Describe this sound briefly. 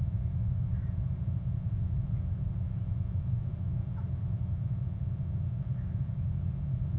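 Steady low background rumble.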